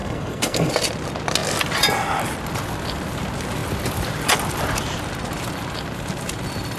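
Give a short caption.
Shovel digging into gravelly soil: irregular scrapes and sharp strikes of the blade against dirt and stones, over a steady background hum.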